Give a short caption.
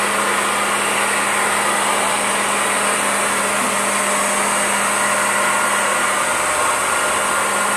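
JISIWEI i3 robot vacuum cleaner running in its auto cleaning mode: a steady whirring hum from its suction motor, with a constant low drone underneath.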